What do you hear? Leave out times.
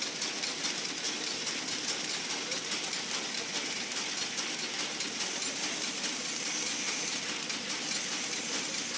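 Automatic cup counting and flow-wrap packing machine running: a steady, dense mechanical clatter with a fast, even rattle.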